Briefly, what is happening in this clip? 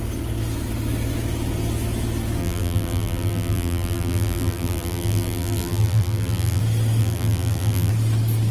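Farm tractor engine running steadily while pulling a field cultivator through the soil, a deep, even drone.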